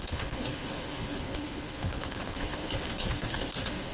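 Typing on a computer keyboard: a quick run of keystrokes in the first second, then a few scattered keys and one sharper click near the end.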